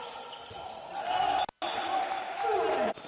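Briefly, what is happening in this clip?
A handball bouncing and smacking on the court of an indoor sports hall.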